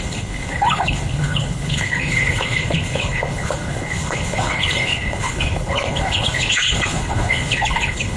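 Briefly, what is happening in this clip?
Young chickens and a young turkey peeping and chirping: short, faint high calls scattered throughout.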